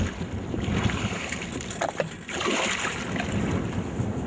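A hooked dorado thrashing and splashing at the water's surface, over a low rumble of wind on the microphone and choppy water, with a few sharper splashes around the middle.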